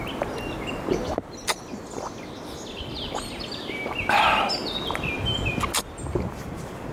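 Songbirds singing in spring woodland, one giving a descending run of whistled notes about halfway through. A few sharp clicks and a brief burst of handling noise come from the cyclist's water bottle.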